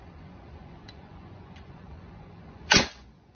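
Umarex HDR68 .68-calibre less-lethal marker, converted to high-pressure air with a 17-inch barrel, firing one shot near the end: a single sharp pneumatic pop lasting a fraction of a second. Two faint clicks come before it.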